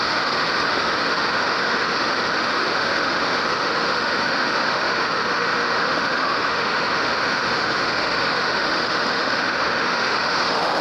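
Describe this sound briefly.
Small aircraft engine running steadily, heard from on board.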